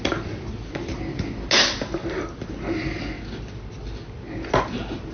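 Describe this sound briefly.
Sharp slaps of hands meeting while signing, over quiet room tone.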